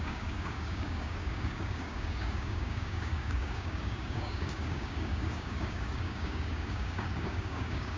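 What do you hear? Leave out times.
Heavy rain pouring steadily, with scattered sharp drips striking nearby surfaces.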